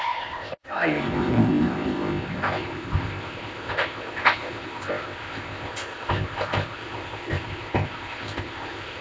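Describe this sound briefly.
Passenger train running, heard from inside the coach.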